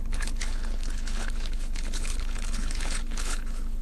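A paper food wrapper crinkling and rustling in irregular bursts as it is peeled back and lifted out of a plastic takeout container.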